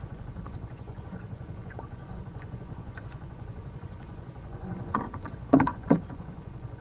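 Steady low rumble of a small fishing boat on the sea, with three or four sharp knocks about four and a half to five and a half seconds in.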